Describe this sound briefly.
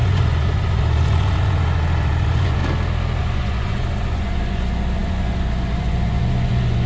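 Diesel engine of a John Deere 5050 tractor running steadily under load while it hauls a trolley heavily loaded with soil.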